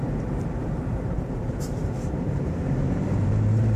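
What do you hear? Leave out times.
Cabin sound of a 2015 Toyota 4Runner's 4.0-litre V6 on the move: steady engine and road noise.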